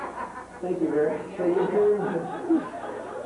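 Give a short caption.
Voices talking, with chuckling and laughter mixed in.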